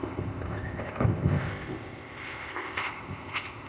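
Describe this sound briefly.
Bin lorry running with a low rumble.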